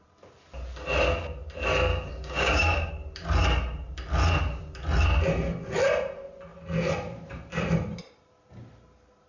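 A hand file worked back and forth over a small steel cantilever brake boss clamped in a bench vise. About nine steady rasping strokes come a little under a second apart and stop about eight seconds in.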